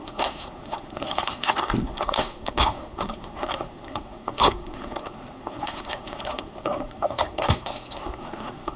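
Irregular clicks and knocks of small hard parts and tools being handled as an iMac is taken apart, with a handful of sharper clacks scattered through.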